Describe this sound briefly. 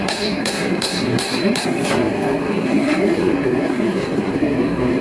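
Hand hammer striking red-hot steel on an anvil in quick series of ringing blows, with pauses between series, over a steady machine hum.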